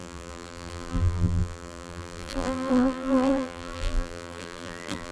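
Honey bees buzzing around an open hive, with one bee flying close past the microphone about three seconds in, its buzz wavering up and down. A few sharp wooden knocks as a frame is set back into the hive box.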